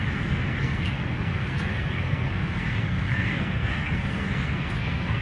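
Outdoor park ambience: a steady low rumble of distant city traffic with faint bird calls, including crows. Near the end a distant siren starts, its wail falling slowly in pitch.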